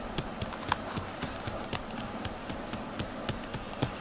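Typing on a computer keyboard: irregular light key clicks, a few a second, with one sharper click about a second in.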